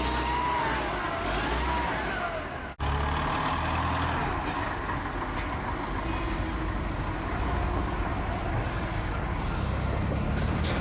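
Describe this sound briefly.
ChengGong ZL30B-II wheel loader's diesel engine running and revving up and down as it raises and tips a bucket of dirt into a truck, with some clattering.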